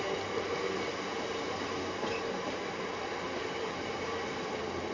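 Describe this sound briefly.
Freight train hopper wagons rolling past close by: wheels running on the rails with a steady ringing squeal and a few short hisses.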